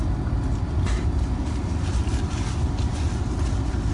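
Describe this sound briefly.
Steady low rumble of a car's running engine, heard from inside the cabin, with a few faint light clicks from a plastic spoon and a paper coffee cup being handled.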